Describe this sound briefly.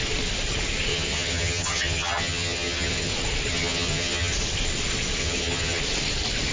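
Steady outdoor ambience at a forest pond: a continuous high hiss.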